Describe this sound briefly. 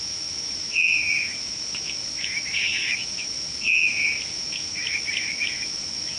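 Steady high-pitched insect drone with several birds calling over it: short chirps, warbles and quick runs of ticks come and go.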